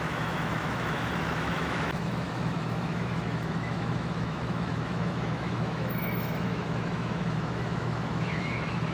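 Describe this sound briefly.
Steady low engine hum with a haze of noise.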